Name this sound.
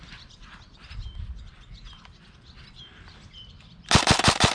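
airsoft gun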